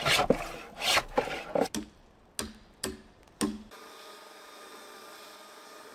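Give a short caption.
Wooden board being shaved by hand with a bladed tool, curled shavings coming off.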